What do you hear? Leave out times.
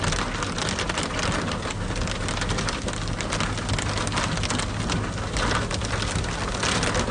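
Steady heavy rain pattering on a moving car's body and windshield, dense fine tapping with no let-up, over the car's steady low engine and road rumble.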